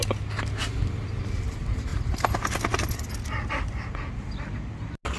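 Irregular footsteps crunching and clicking on gravel as a Labradoodle and its walker move about. The sound cuts out for an instant near the end.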